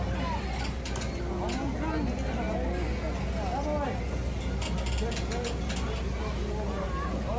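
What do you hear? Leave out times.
Clusters of sharp metallic clicks and rattles from climbing-harness lanyards and carabiners on an overhead steel safety cable as a climber moves along a ropes-course element, with voices in the background.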